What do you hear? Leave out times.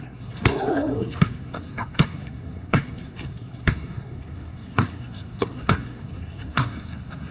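A basketball bouncing on an outdoor concrete court as a player dribbles.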